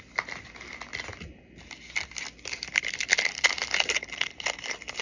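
A trading-card pack wrapper being torn open and crinkled: a dense run of crackles that gets busier about two seconds in and stops abruptly near the end.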